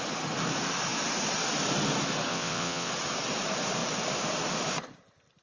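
A jet of water from a spray nozzle hissing steadily as it hits a car's waxed paintwork and alloy wheel; the spray cuts off suddenly about four and a half seconds in, leaving only faint drips.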